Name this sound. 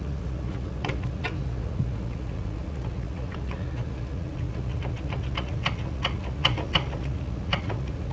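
screwdriver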